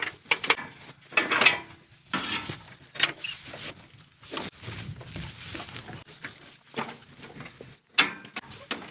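Irregular metal clanks, knocks and rattles as scrap-steel hitch bars and a push mower deck are shifted and fitted onto a riding mower's frame.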